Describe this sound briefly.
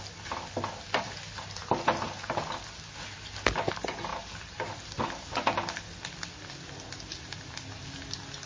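Garlic cloves, fenugreek and ajwain seeds sizzling as they fry in hot sesame oil in a small metal kadai.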